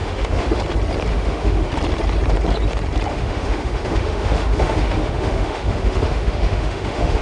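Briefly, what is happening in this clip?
Steady low rumble of the truck's engine and its tyres running over cobblestone paving, heard inside the cab.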